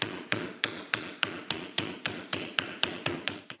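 Hammer tapping on a piece of wood laid over a cut ABS pipe, a steady run of even blows about three a second, driving a grease seal down into an ATV's front steering knuckle against the new wheel bearing.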